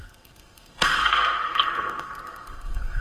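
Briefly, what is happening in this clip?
Three shots from a .338 Lapua Magnum Remington 700 bolt-action rifle.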